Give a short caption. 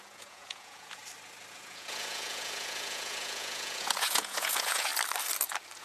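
A car creeping over and crushing plastic toys and bottles filled with water beads: about five separate bouts of cracking and crunching plastic, with a steady engine running between them.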